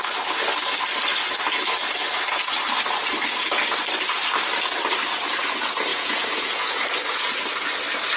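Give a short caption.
Rain water falling from the lip of a rock shelter overhang and rain in the woods.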